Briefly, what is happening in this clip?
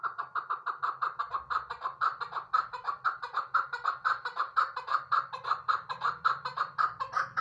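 Female chukar partridge calling.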